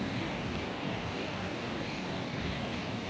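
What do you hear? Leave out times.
Muddy flash-flood water pouring over a wide rock waterfall cascade: a loud, steady rush of whitewater, the river in swift, strong flood.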